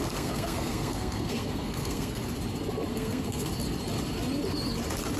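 Feral rock pigeons cooing, low warbling calls rising out of the flock around the middle and again near the end, with wings flapping as birds take off and land.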